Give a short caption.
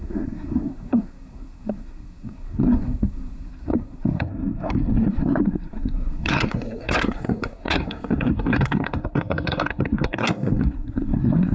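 Handling noise from a camera on a shotgun barrel carried low through grass: steady rustling and rumble, with many irregular knocks and clicks.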